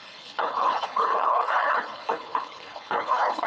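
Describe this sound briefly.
Hard objects being handled: a rustle, a brief lull.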